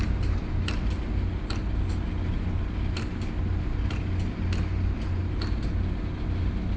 媽興港, Su'ao Township - Next to the pier
Next to the pier, Hot weather, Traffic Sound